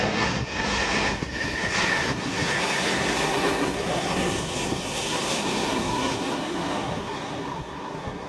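A McDonnell Douglas MD-11 trijet freighter passing low overhead on final approach: a loud rush of jet engine noise with a thin high whine that slides slightly lower, easing off a little near the end as the aircraft goes by.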